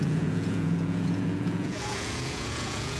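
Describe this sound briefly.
Steady engine drone heard from inside a pickup's cab.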